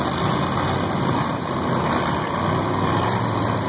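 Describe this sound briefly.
Riding lawn mower engines running and revving, several at once.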